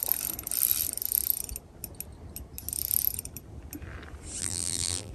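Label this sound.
fishing reel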